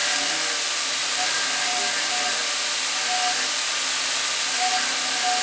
Pipe Cutter - Stereo
Cutting PVC pipes sound similar to drill sound